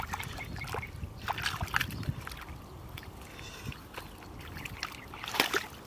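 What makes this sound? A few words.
water splashing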